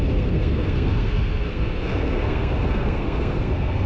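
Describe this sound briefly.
Wind buffeting the microphone over the steady rumble of inline skate wheels rolling on rough, cracked asphalt.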